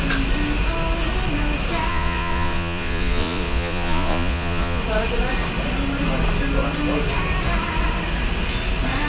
radio, spoken words, alternating with strong roar, no other customers at the moment, kitchen sounds - big pots, boiling waters and noodles ...
18 November 2013, 19:31